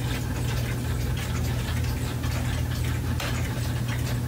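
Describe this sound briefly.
Howard Miller Stafford battery-operated quartz mantel clock ticking faintly over a steady low hum.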